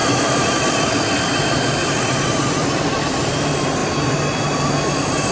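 Blade mCPX micro collective-pitch RC helicopter's motors and rotors whining steadily as it lifts off the rooftop and climbs.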